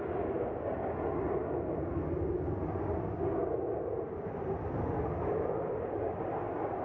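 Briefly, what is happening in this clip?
A fighter jet's engines roaring steadily as it flies its display.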